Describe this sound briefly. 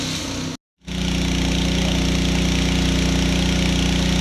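Honda GX160 single-cylinder four-stroke petrol engine running steadily under load, driving a WB30X water pump, with water rushing out of the discharge hose.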